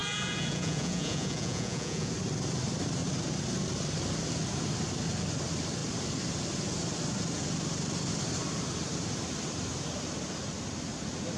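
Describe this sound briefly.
A motor vehicle passing.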